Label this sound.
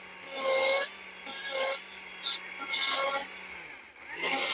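chainsaw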